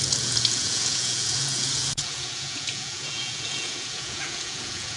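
Tamarind water pouring through a plastic strainer into a pot of fried masala, a steady trickling pour that gets quieter about two seconds in.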